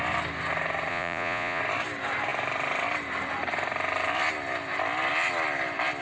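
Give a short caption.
Motorcycle engine being revved again and again.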